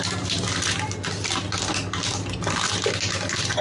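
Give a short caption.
Thin polythene milk pouch filled with batter crinkling and crackling as it is handled and gathered up, a rapid irregular run of small crackles.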